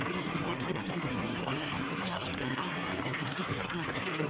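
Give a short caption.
Motorcycle engine running steadily as the bike cruises along a road, under a continuous rush of wind and road noise.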